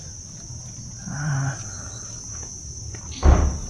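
Steady high-pitched drone of insects. A short low hum-like call comes about one and a half seconds in, and a brief loud rumble near the end is the loudest moment.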